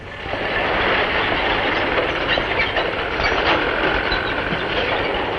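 Old flatbed truck driving past: engine and rattling body rise to a steady noise about half a second in, with scattered knocks.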